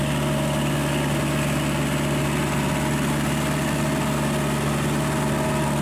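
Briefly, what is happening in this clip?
Kubota L5018 tractor's diesel engine running steadily while it pulls a Maschio rotary tiller through a flooded paddy.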